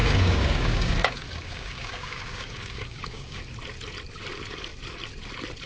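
Water pouring steadily, then cut off suddenly with a sharp knock about a second in. After that come only faint drips and light clicks.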